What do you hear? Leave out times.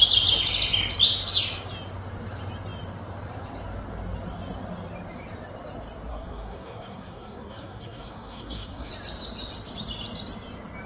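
Birds chirping and trilling, over a low steady rumble.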